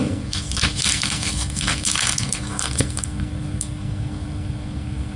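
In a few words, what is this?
plastic bag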